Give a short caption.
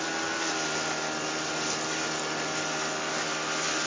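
Small fishing boat's motor running under way.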